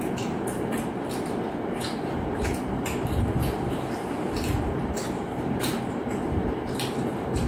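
People chewing bites of egg roll with close mouth sounds: irregular smacks and clicks, a few a second.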